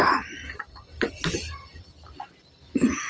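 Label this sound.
liquid pouring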